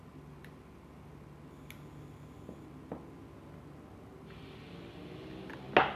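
Small metal clicks and taps as parts of a Shimano Ultegra 14000 spinning reel are fitted by hand and with tweezers, over a low steady hum. A few faint ticks, then one sharp, loud click about six seconds in as a part is pressed into the reel body.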